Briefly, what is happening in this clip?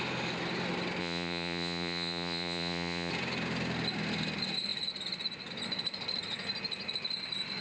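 M4 Sherman tank driving on pavement, its engine running with a deep note and its steel tracks clattering.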